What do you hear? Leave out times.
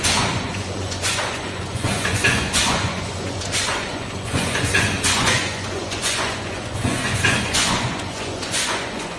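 Automatic multi-lane sachet packing machine running.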